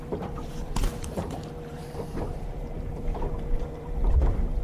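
Small waves lapping and slapping against a small boat's hull, with wind on the microphone and a faint steady hum. There is a sharp knock about a second in and a louder low thump near the end.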